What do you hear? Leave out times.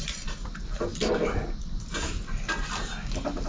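Metal spoons and forks clinking and scraping on stainless steel plates during a meal, in irregular clicks.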